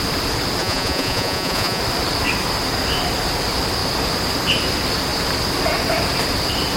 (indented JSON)
{
  "title": "Green House Hostel, 桃米里 - Early morning",
  "date": "2015-04-29 04:28:00",
  "description": "Frogs chirping, Early morning, Crowing sounds\nZoom H2n MS+XY",
  "latitude": "23.94",
  "longitude": "120.92",
  "altitude": "503",
  "timezone": "Asia/Taipei"
}